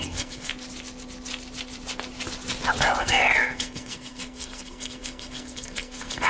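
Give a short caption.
Close, ear-to-ear whispering.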